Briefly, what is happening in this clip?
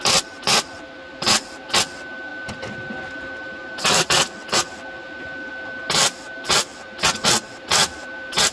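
A welder laying short spot welds on the steel rear inner wheel arch panel of a car body.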